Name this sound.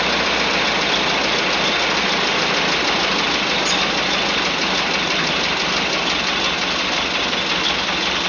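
truck engine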